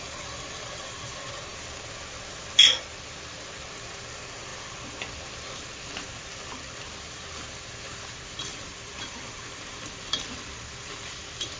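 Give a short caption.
Diced chicken sizzling steadily in a hot pan while a spatula stirs it.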